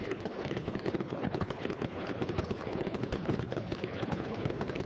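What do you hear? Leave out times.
Professional fireworks display: a dense, continuous crackling of many small bursts going off in quick succession, with no pauses.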